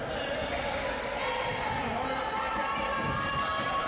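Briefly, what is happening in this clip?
Volleyball rally in an echoing sports hall: the ball knocked about by hands and hitting the floor, players calling out, and a couple of short high squeaks.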